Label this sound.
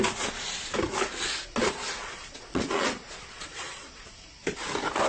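shovel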